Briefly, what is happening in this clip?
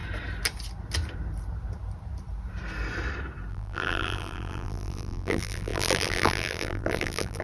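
Small plastic packet of screws being torn open and crinkled, faint, with scattered light clicks.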